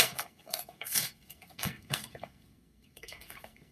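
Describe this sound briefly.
A cardboard advent calendar door being torn open and a small packet pulled out.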